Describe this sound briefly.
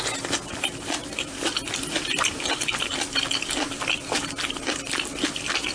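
Close-miked chewing and slurping of spicy stir-fried squid and udon noodles: a steady run of small wet mouth clicks, broken by several louder slurps.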